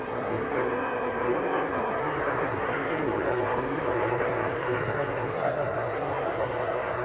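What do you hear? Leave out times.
Boeing 777-200ER jet engines and airframe on the landing roll.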